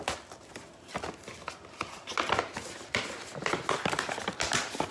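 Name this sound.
paper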